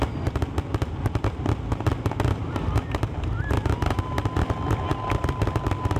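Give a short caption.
Fireworks grand finale.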